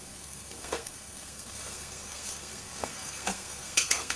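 Spatula stirring a thin ketchup and soy sauce in a nonstick frying pan, with several short knocks and scrapes against the pan, over a steady low hum.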